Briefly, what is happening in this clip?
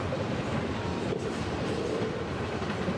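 Double-stack intermodal container train's well cars rolling past at speed: a steady, loud rumble and clatter of steel wheels on the rails.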